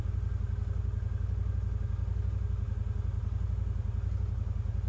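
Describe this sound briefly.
CFMOTO ZForce 950 side-by-side's V-twin engine running under way, its note swelling and easing as the throttle is worked.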